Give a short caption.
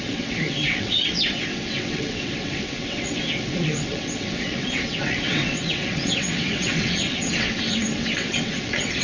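Small birds chirping and twittering, many short high calls scattered throughout over a faint steady hum.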